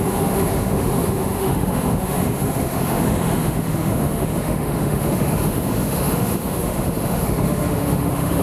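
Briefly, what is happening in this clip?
Motorcycle engine running under way with steady wind and road rush.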